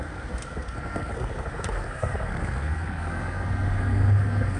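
Road noise inside the cabin of a 2003 Mercedes-Benz CL55 AMG on the move, with its supercharged 5.4-litre V8 running. A low engine drone swells from about two and a half seconds in and is loudest near the end.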